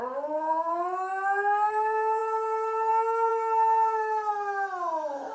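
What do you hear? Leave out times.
Small long-haired dog howling along with a faint siren that wails slowly up and down.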